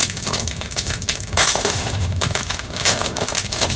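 Foil wrapper of a Magic: The Gathering draft booster pack crinkling and crackling in irregular bursts as it is torn open by hand.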